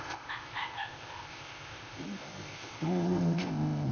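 A small spitz-type dog gives a few short high whines, then about three seconds in starts a long, steady low growl while guarding the piece of fur it holds under its chin.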